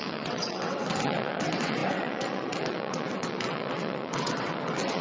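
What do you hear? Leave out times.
Basketball game play on an indoor court: a basketball bouncing on a hardwood floor at an irregular rhythm, with short high sneaker squeaks scattered throughout.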